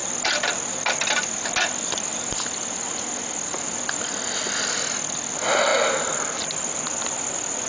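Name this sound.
insects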